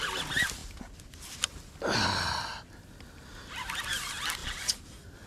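Conventional saltwater reel being cranked in bursts while reeling in a hooked sturgeon on a heavy rod, its gears whirring. About one and a half seconds in, a loud short call falls in pitch.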